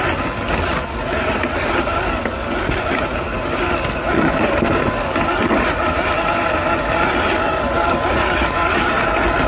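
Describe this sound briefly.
The 180 brushed motor and stock gearbox of a WPL C54 Land Cruiser 80 RC crawler whining steadily as it drives, with scattered clicks and knocks from the tyres and chassis on the ground.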